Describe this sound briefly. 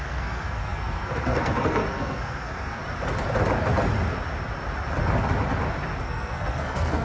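Low rumble of a train at a station platform, with a thin steady high whine. Pigeons coo over it several times.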